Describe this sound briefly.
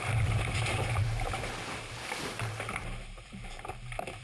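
A sailing yacht being rolled over in a capsize test.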